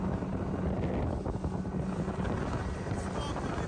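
A 90 hp outboard motor running steadily at speed, driving a small open boat through the water while towing an inflatable tube, with wind buffeting the microphone.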